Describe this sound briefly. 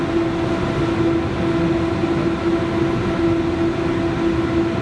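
Steady hum at an unchanging pitch from the electrical equipment of a 71-911EM 'Lionet' low-floor tram, heard inside the cab over a constant background rumble.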